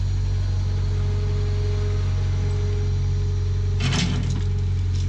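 Skid-steer loader's diesel engine running steadily under load while it holds a lifted engine on a chain, with a short burst of clattering about four seconds in and another at the very end.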